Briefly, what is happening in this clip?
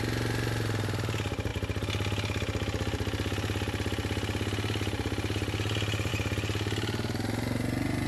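KTM 690 Enduro's LC4 single-cylinder engine idling steadily.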